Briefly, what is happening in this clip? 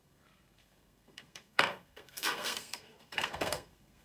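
Small plastic makeup items clicking and clattering against each other as they are rummaged through and picked out of a makeup bag, with some soft rustling.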